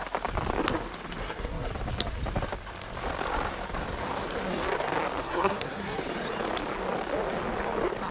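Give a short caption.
Wind rushing over the camera's microphone while skiing downhill, with the hiss of skis running over snow: a steady, unbroken noise with a deep rumble.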